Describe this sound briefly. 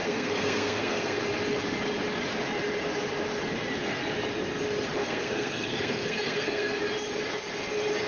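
CSX double-stack intermodal freight cars rolling past: a steady, even rumble and clatter of steel wheels on rail, with a steady squealing tone held over it.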